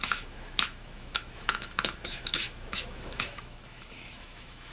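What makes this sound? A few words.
spray bottle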